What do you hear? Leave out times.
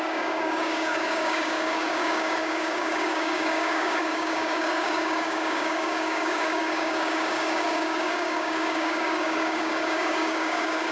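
Machinery of a BC Ferries Salish-class ferry running with a steady hum: one strong, unchanging tone with overtones above it, with no rise or fall in pitch or level.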